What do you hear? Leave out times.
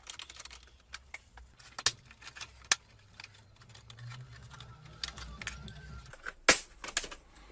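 Irregular clicks, taps and rattles of plastic and metal as a PlayStation 4 Slim console is taken apart by hand, its screws and case panels coming loose, over a faint low hum.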